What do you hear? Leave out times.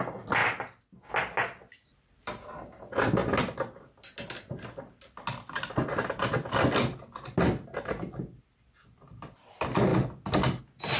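Steel mirror-bracket tubes, mounting plates and small hardware handled and set down on a wooden workbench: irregular clanks, knocks and rattles with short pauses between them.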